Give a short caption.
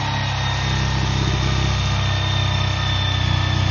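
Cordless jigsaw cutting through the trunk of a Christmas tree.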